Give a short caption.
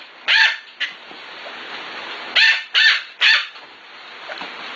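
Six-week-old Pembroke Welsh Corgi puppies barking in short, high yaps, about nineteen sharp barks, often two or three close together with short pauses between.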